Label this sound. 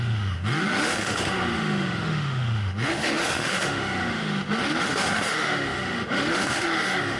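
car exhaust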